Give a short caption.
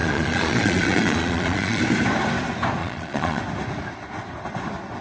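Container flatcars of a long freight train rolling past at speed, steel wheels running over the rails.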